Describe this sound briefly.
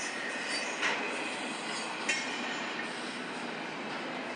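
Double-stack intermodal freight cars rolling past on steel rails: a steady rumble and rattle of wheels on track, with brief high-pitched wheel squeals and clanks at intervals.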